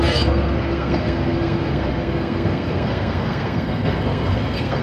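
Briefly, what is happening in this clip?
Freight train of container wagons rolling past, wheels squealing in high tones with clicks over the rail joints.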